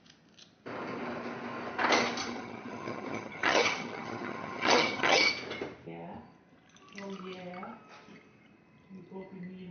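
Refrigerator door ice dispenser whirring for about five seconds from half a second in, with ice cubes clattering into a glass in several loud knocks.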